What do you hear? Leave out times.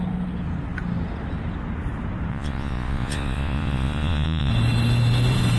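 Electric RC trucks' brushless motors whining as they speed along, several times over, each whine rising and falling in pitch as a truck accelerates and passes, over a low steady rumble.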